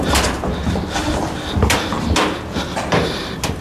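Footsteps knocking on an aluminium bleacher walkway: a handful of irregular, sharp metallic knocks about a second apart.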